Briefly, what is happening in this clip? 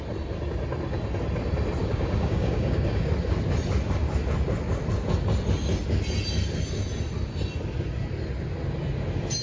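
Freight cars of a loaded CSX train rolling past at speed: a loud, steady rumble and clatter of steel wheels on the rails, with brief high-pitched wheel squeals now and then.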